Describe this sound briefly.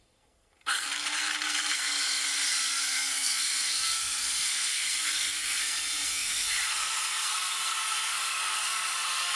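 Cordless circular saw cutting wet pressure-treated lumber, hard going for the saw.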